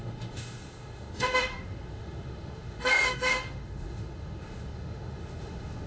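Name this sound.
vehicle horn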